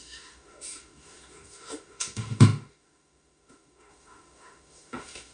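Close-up eating sounds: short mouth smacks and chewing, with soft clicks as fingers pick dried fish off a plate, and one louder low sound about two seconds in.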